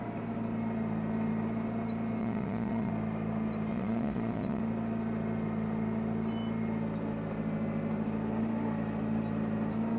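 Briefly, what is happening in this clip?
Tractor engine running at a steady speed with a constant hum, heard from inside the cab while it pulls a rotary rake.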